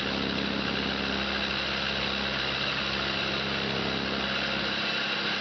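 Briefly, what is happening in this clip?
Ultrasonic drilling machine running as its vibrating tool bit works through a glass block in abrasive slurry: a steady loud hiss with a low hum under it, unbroken throughout.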